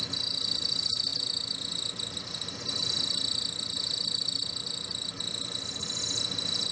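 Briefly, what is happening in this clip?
Metal lathe running with a cutting tool squealing against the spinning metal collet blank.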